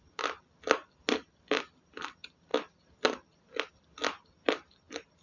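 Mouthfuls of raw green vegetable salad being chewed close to the microphone: steady crisp crunching, about two bites a second.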